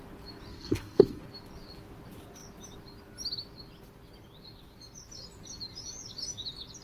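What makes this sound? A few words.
hair dryer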